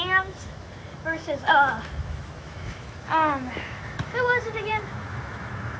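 A child's voice calling out in short, high-pitched, indistinct phrases, about four times.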